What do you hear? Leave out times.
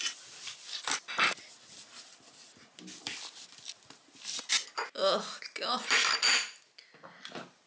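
Small hard objects clinking and knocking as they are put down and moved about on a stone desktop, with a tissue rustling as it wipes.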